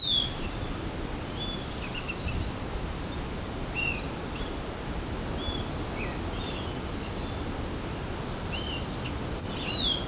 Soundscapes > Nature
Soundscape of the wetland El Yeco in Chile, Mirasol Beach. Recorded with: Tascam DR100 MK-II , Built in stereo microphones.